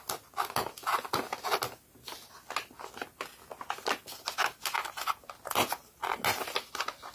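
Red gift-wrapping paper crinkling and rustling in short, irregular crackles as hands pull at its folded, taped corners, with two sharper cracks about five and a half seconds in.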